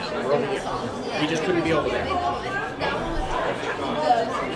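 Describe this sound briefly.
Indistinct chatter of several voices in a bowling alley, with no clear words.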